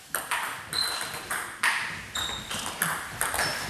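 Table tennis rally: the ball clicking off the bats and the table at a quick, uneven pace, each click echoing in the hall. A few short high squeaks, typical of shoes on the hall floor, and a heavy footfall near the end.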